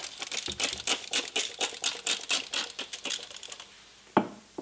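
A rag scrubbing a wet, chrome-plated steel handle on a wooden bench to clean it before plating, a quick scratchy rustle of about five strokes a second. It stops near the four-second mark, followed by a sharp knock and two lighter knocks.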